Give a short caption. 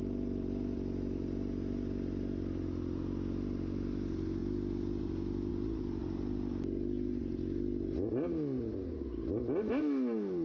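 Honda CBR600RR's inline-four engine idling steadily.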